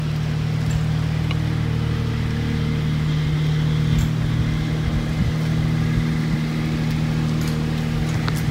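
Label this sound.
engine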